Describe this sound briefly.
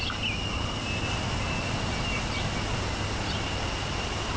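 Steady rush of falling water with forest ambience.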